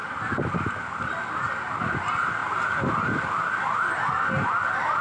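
An emergency vehicle's siren going in a fast yelp, about three rising-and-falling sweeps a second, growing louder toward the end.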